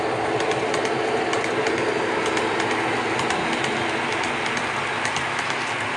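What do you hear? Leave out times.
OO gauge model freight train, a GBRf Class 66 diesel locomotive hauling hopper and open wagons, running past on the layout: a steady mechanical running hum with many small clicks of the wheels over the rail joints.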